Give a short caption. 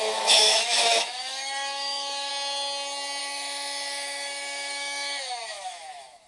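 An electric power tool's motor runs with a wavering pitch.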